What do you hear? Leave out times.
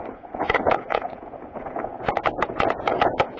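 Mountain bike riding down a rough rocky trail: tyres rolling and crunching over dirt and stones, with frequent sharp knocks and rattles as the bike hits rocks.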